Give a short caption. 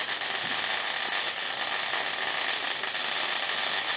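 Wire-feed welding arc laying a bead on steel box-section tubing.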